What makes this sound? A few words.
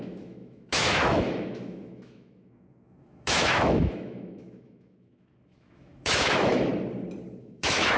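gunshot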